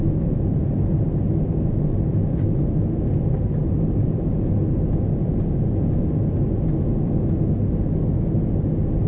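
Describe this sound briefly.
Airliner cabin noise heard at a window seat during descent: the engines and rushing air make a steady, low-pitched roar that does not change.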